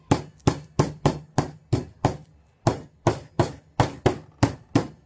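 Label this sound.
meat mallet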